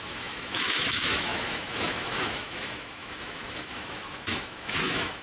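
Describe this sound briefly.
Short rustling, scraping noises from an object being handled and moved around puppies in a whelping box.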